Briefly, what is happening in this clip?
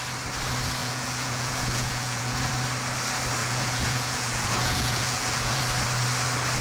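Suzuki outboard motor running steadily at towing speed, a constant low drone, with wind and rushing water from the wake.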